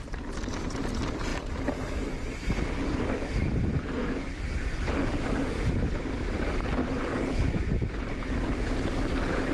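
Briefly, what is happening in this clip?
Wind rushing over the camera microphone on a fast mountain bike descent, with tyre noise and the bike clattering over rough ground in many short knocks.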